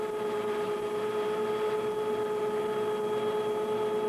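A steady pitched hum holding one note with a row of overtones, unchanging in level and pitch throughout.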